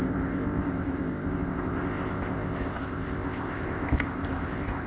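Steady outdoor wind and water noise on an open flat, with a constant low hum throughout and a faint click about four seconds in.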